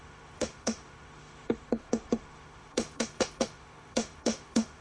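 A small apple watermelon tapped with the fingers to judge its ripeness by the sound: sharp taps in quick groups of two to five, about four a second, with short pauses between the groups.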